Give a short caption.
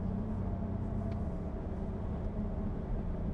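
Jeep Wrangler engine running steadily while driving a rough dirt track, with a low rumble and scattered faint clicks and knocks.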